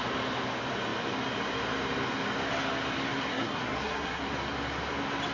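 A train running past steadily, a constant loud rumble with an even hum through it.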